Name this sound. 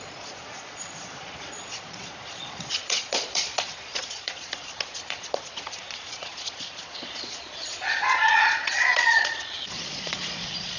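mud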